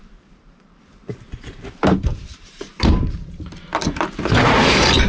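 Two sharp thunks, then a loud rough sliding rumble of about a second as a truck camper's slide-out pantry is pulled out on its runners, which the owner says need fixing.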